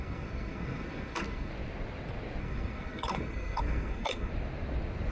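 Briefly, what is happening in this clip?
Cast-iron kettle being set on a Trangia stove, metal clinking on metal.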